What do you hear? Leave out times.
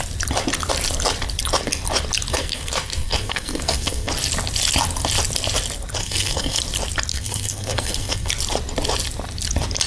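Close-miked eating sounds: fingers squishing and mixing rice with mashed-potato bharta, and wet chewing and biting of big handfuls, with dense small clicks and smacks throughout.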